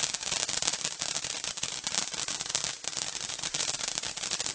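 Ground fountain firework spraying sparks: a steady hiss with dense, fast crackling.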